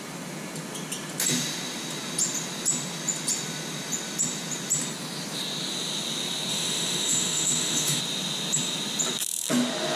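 Lincoln Electric Aspect 230 TIG welder on AC, attempting to start an arc on aluminium foil: a string of short sharp ticks, a steady high whine from about five and a half seconds in, and a louder buzzing burst near the end. The arc does not strike because the starting amperage is set at 8 A, which the foot pedal only reaches when pressed over halfway down.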